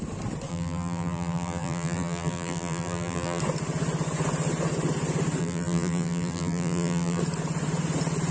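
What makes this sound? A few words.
motorcycle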